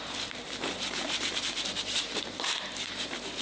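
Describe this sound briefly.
Hands working soft, sticky semolina dough on a floured work surface.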